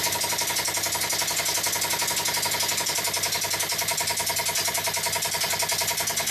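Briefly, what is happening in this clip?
Small single-cylinder oscillating steam engine built into a walking stick, running fast on steam from a model boiler, its exhaust giving a rapid, even ticking beat.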